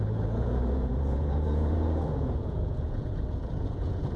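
Minibus engine heard from the driver's footwell, pulling under throttle: its deep hum climbs in pitch for about two seconds, then drops away, leaving road and engine rumble.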